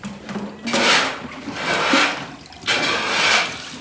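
Milk squirting into a pail as a cow is milked by hand: four hissing spurts, about a second apart.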